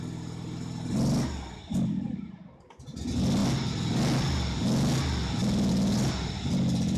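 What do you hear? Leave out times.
John Deere lawn tractor's engine cold-started.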